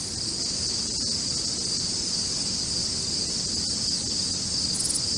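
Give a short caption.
A dense chorus of insects trilling steadily in a high band, with faint low noise beneath.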